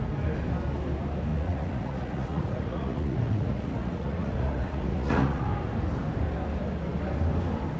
Restaurant La Dédicace, water discharge in the street, crowds at other bars, chimes, Rue Laplace, Paris, France - 10pm bells, bar opposite plays Buena Vista Social Club's "Chan Chan"
France métropolitaine, France, 18 June 2022